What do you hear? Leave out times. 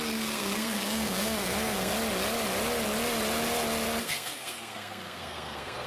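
Pro Stock diesel 4x4 pickup's engine running at full throttle under load as it pulls the sled.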